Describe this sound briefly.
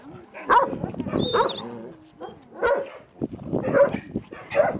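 Several dogs barking over and over, short sharp barks that overlap one another.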